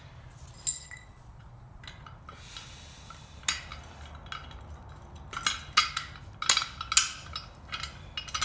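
Steel parts of a tractor 3-point hitch clinking against each other as they are handled and fitted together by hand: scattered metal clicks, busier about five and a half to six and a half seconds in.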